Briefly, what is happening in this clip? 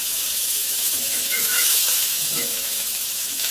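Masala-coated sardines sizzling steadily in oil on a flat dosa griddle, with a metal spatula scraping and clicking against the pan as the fish are turned.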